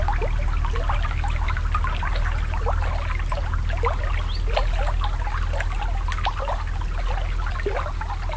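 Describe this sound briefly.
Shallow water lapping and trickling at the shore: a constant patter of small bubbling plinks over a steady low rumble.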